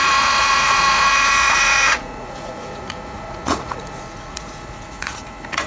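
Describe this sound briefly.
The Olympus Trip AF 51's built-in film-transport motor running in rewind.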